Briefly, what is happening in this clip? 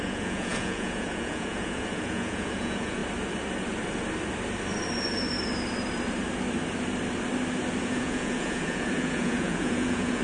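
Madrid Metro series 2000B electric train pulling out of the station: a continuous loud rumble of wheels on rails and traction motors.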